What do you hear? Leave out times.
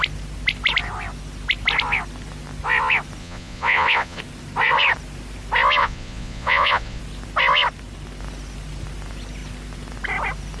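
Quail calling.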